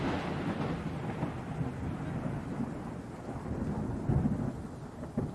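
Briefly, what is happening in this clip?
A clap of thunder.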